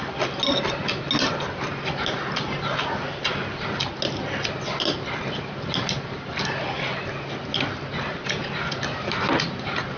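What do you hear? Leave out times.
Metal chopsticks clicking and scraping against a ceramic rice bowl and plate in irregular sharp taps.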